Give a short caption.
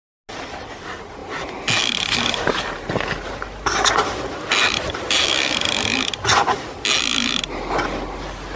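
Spinning reel's drag buzzing in several bursts as a hooked fish pulls line off against it, with rattling reel and rod-handling noise between.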